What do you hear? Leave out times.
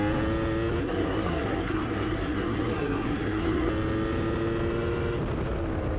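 Yamaha YZF-R1 endurance race bike's crossplane inline-four at full throttle, heard from on board. The engine note rises through a series of quick upshifts, each a sudden drop in pitch.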